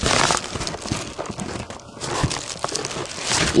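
Crinkling and rustling of product packaging being handled by hand, in several irregular stretches.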